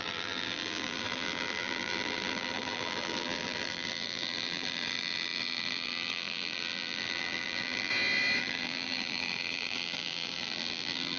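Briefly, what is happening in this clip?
Automatic optical lens edger grinding a bifocal spectacle lens at the roughing stage, its wheel spinning under water spray. A loud steady whine and hiss wavers up and down in pitch as the lens turns against the wheel.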